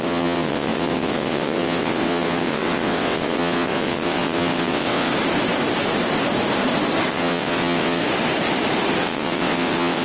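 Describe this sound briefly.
Steady rushing water, an even unbroken wash without clear surges.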